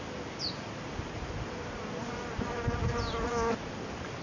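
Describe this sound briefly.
A flying insect buzzing close past the microphone.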